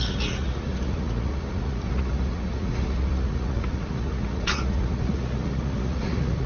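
Steady low rumble of a car's running engine, heard from inside the car's cabin, with one sharp click about two-thirds of the way through.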